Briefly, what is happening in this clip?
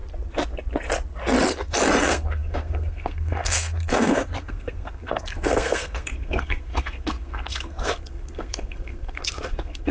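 Close-miked eating sounds: noodles slurped up and chewed, with many irregular wet mouth clicks and a few louder, longer slurps in the latter half.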